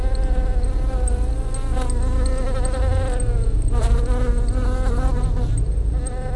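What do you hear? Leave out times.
Ambient soundtrack drone.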